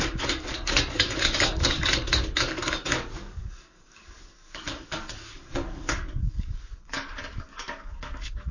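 Rapid clicking and light knocking on a stainless steel sink as a plastic drain fitting is worked into place under the basin. The clicks come several times a second for about four seconds, then grow sparse and quieter.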